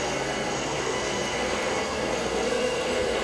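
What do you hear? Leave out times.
Handheld hair dryer running steadily: a continuous rush of air with a faint steady whine in it.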